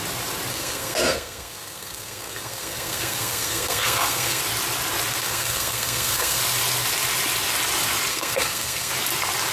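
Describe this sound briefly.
Chopped leafy greens sizzling and frying in a hot pan while a spatula stirs them, with scattered light clicks of the spatula against the pan.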